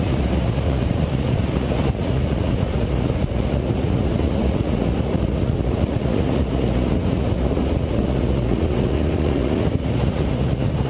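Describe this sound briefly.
Honda Varadero 1000's carburetted V-twin engine running at a steady road cruise, heard under a constant rush of wind and road noise.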